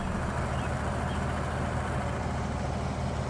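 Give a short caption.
1986 Nissan 300ZX's V6 engine starting.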